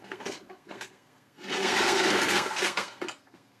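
Bayco retractable AC extension-cord reel recoiling. A few light clicks, then the spring-driven reel pulls the cord back in with a loud whirring rattle lasting just under two seconds, which stops as the cord is fully wound.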